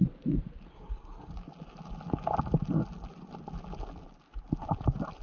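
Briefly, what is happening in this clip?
Muffled underwater rumbling with scattered knocks and clicks, picked up by an action camera in its waterproof housing while a freediver swims over the reef with a pole spear.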